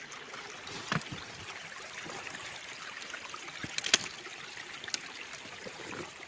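Small forest stream trickling steadily, with scattered short snaps and rustles of footsteps through undergrowth on a muddy trail; the loudest snap comes a little past halfway.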